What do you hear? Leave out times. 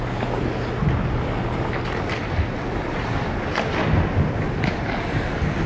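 Ice skate blades gliding and scraping over rink ice in a steady hiss.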